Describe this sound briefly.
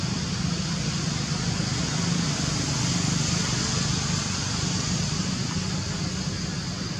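Steady outdoor background noise with no distinct event: a low rumble together with a high, even hiss.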